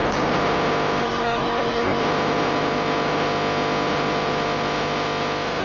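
A faint, steady electrical hum, with one short faint click just after the start.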